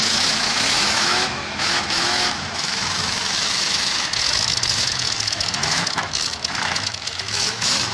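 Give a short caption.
Several demolition derby cars' engines running loud under a constant hiss, revving up and down a few times as they spin and push in the arena.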